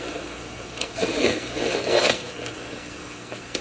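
Cardboard mailer package being handled and turned over on a hard surface: soft scraping and rubbing, louder about a second in and again around two seconds.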